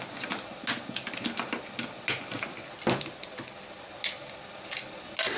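Irregular small clicks and taps of a plastic pry tool and small parts against an iPod's metal back plate as the headphone jack and hold switch assembly is worked loose, with a louder knock near the end.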